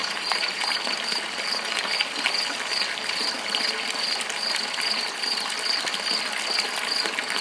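Steady sound of running, trickling water, with a high chirp pulsing evenly about two or three times a second over it.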